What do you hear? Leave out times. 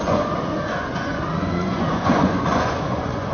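A 2011 Peterbilt 320 garbage truck with a Wayne Curbtender side-loader body running and working, its engine and hydraulics making a steady, loud noise broken by sharp clanks and knocks.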